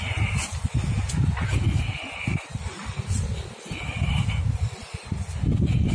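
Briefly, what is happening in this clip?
Wind buffeting the microphone in an open field.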